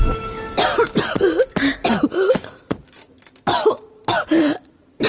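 A person coughing in a series of short fits, with strained voiced breaths between them. The fits come in two clusters, with a pause of about a second in the middle.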